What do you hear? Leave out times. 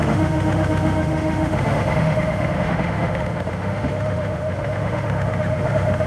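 Johnson V4 two-stroke outboard motor running steadily, with a steady hum over a low rumble.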